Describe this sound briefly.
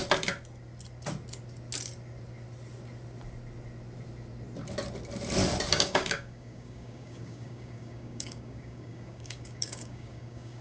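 Industrial lockstitch sewing machine running in two short bursts of tacking stitches that hold the piece in place.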